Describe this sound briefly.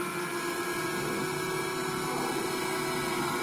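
DJI Mavic Mini drone in flight nearby, its four propellers giving a steady, loud, multi-toned whine.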